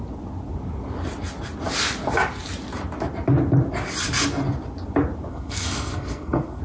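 Hands working a wooden bridge-clamping fixture on an acoustic guitar top: scattered rubbing and scraping on wood with a few sharp knocks, the loudest about three and a half seconds in.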